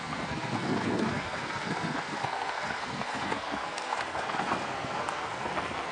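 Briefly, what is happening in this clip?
Car driving on a gravel road, heard through an open window.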